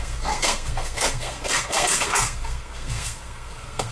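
Plastic containers clattering as one is taken from a stack: a run of irregular clicks and knocks.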